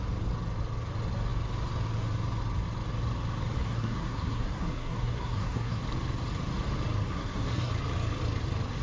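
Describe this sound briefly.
Motorcycle engine running at low speed through slow traffic, its pitch rising and falling with the throttle, over steady road noise.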